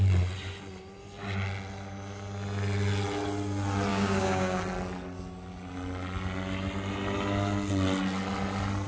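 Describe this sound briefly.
Blade Fusion 550 electric RC helicopter spooling up.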